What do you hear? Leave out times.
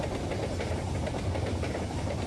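Empty open-top coal wagons of a Babaranjang coal train rolling past close by, a steady rumble of steel wheels on the rails.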